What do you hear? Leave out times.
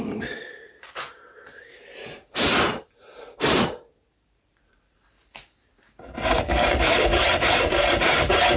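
Long flat hand file worked back and forth over a rifle stock, in rapid, even strokes.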